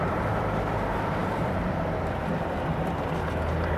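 BMW E21 323i's straight-six engine running at a steady cruise, a low even drone under continuous road and wind noise.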